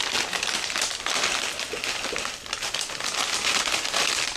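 Plastic bag of frozen whole kernel corn crinkling as it is tipped and shaken over a slow cooker, the kernels falling onto the stew ingredients in a rapid stream of small clicks.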